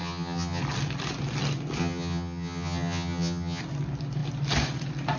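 Handbrake cables and their packaging being handled: irregular clicks, clacks and rustles, with a louder knock about four and a half seconds in, over a steady low hum.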